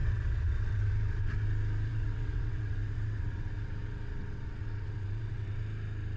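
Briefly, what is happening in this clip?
Small motorcycle engine running steadily at low revs, a constant low hum, picked up muffled through an action camera's built-in microphone.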